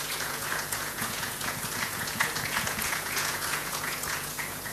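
Applause from a small audience: scattered hand claps, thinning out near the end.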